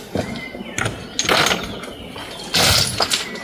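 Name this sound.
excavator engine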